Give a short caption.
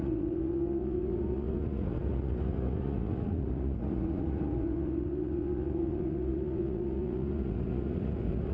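Holden V8 race car's engine heard from inside the cabin at racing speed, its revs rising and falling through gear changes.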